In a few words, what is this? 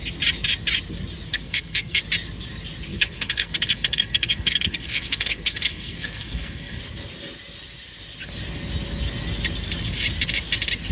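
animal chirping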